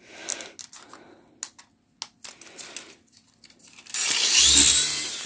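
Scattered light clicks and taps, then a loud rustling for about a second and a half, starting about three and a half seconds in.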